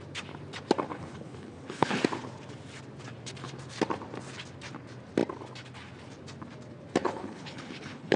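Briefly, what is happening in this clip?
Tennis rally on a clay court.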